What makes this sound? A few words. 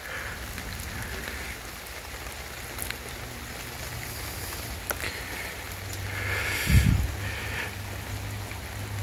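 ambience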